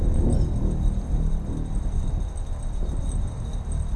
Utena, Lithuania, in the tubes
two metallic tubes found. two small omni mics. wind and snow.